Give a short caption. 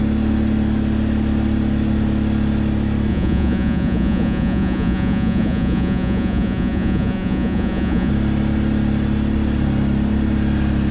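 ATV engine running hard at a steady speed, its pitch held level throughout.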